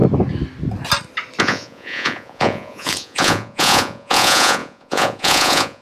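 Cordless impact wrench fired in a string of short trigger bursts, about two a second, hammering at a rusted Jeep CJ7 grille bolt to break it loose.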